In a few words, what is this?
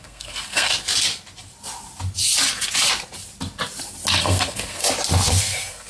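paper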